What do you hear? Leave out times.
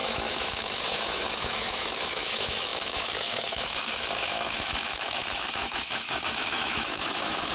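Parkside PAHE 20-Li A1 20 V cordless pole pruner running, its electric-driven chain cutting through tree branches. The sound is loud and steady.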